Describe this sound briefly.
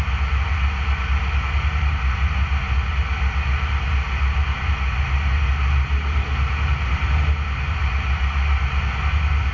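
Off-road vehicle engine idling steadily, a low, constant rumble heard from the hood.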